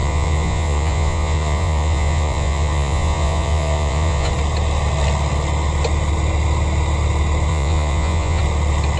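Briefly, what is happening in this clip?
Excavator diesel engine running steadily, with intermittent reversing alarm beeps from jobsite machinery.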